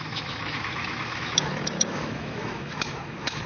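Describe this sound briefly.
Hammer blows on the pinion flange and wrench of a truck differential.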